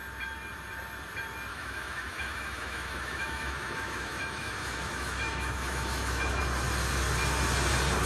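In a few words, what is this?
level crossing bell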